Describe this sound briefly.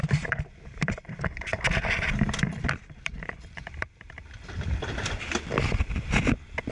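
Irregular knocks, clatter and scrapes of burnt debris being handled at close range, over a low steady rumble.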